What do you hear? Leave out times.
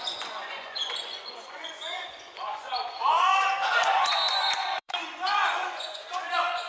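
Basketball game on a gym court: sneakers squeaking on the hardwood and the ball bouncing, in an echoing hall.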